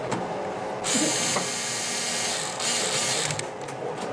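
Small electric screwdriver running in two bursts, about a second and a half and then under a second, driving the screws that hold the CF card tray into the computer's rear faceplate.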